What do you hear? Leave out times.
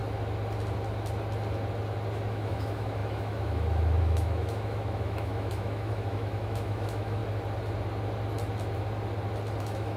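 Steady low mechanical hum of a running machine, with faint clicks from food being handled and eaten.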